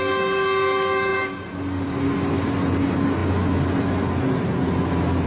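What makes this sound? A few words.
truck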